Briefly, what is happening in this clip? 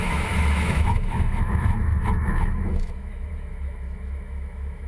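Wind buffeting and tyre-road noise from a BMW at speed, picked up by a camera mounted low on the front fender.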